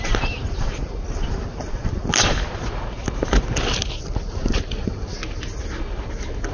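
Footsteps of a person walking on a dirt road, with one sharp click about two and a half seconds in, the loudest sound.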